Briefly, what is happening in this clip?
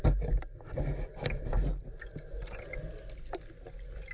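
Water gurgling and sloshing around a submerged camera, over a low rumble.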